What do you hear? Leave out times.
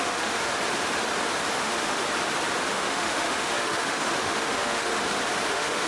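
Steady rushing noise inside an automatic conveyor car wash tunnel: water spraying hard over the car from the arches, with a faint steady hum of the wash machinery underneath.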